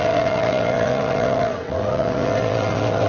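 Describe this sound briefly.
Gas backpack leaf blower running steadily at full throttle.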